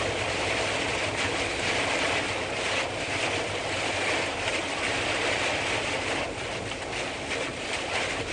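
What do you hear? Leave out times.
Heavy storm rain and wind battering a car, heard from inside the cabin as a steady loud rushing noise.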